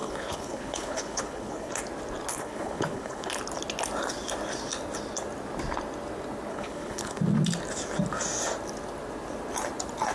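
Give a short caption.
Close-miked chewing of sauce-glazed charcoal-grilled chicken skewers.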